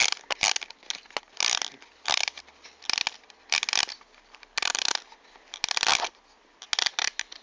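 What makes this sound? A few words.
scraping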